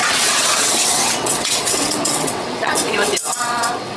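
Metal tools clinking and scraping against the work table as a batch of handmade candy is cut apart by colour.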